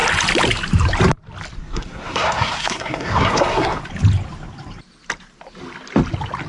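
Kayak paddling: the paddle blade dips and pulls through calm water in three swells of swishing and dripping. A single sharp knock comes about a second in.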